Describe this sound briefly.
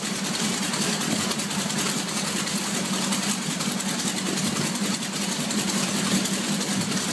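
Radial aircraft engine running steadily at idle on a ground test stand.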